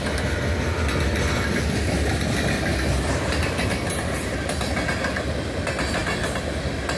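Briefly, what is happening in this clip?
Manifest freight train rolling past at close range: a steady rumble of freight cars with repeated sharp clicking of the wheels over the rail joints.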